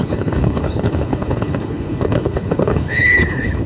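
Aerial fireworks display: a dense, continuous run of shell bursts with bangs and crackling, and a short high whistle about three seconds in.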